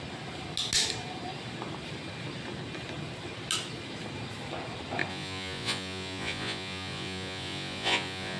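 Sharp metallic clicks from a field-stripped pistol's slide and parts being handled while being oiled: two close together about half a second in, then scattered single clicks and a close pair near the end, with fainter ones between.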